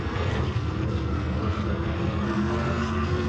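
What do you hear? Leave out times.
Several pure stock dirt-track race cars' engines running laps, the pitch rising and falling as the cars go around the oval.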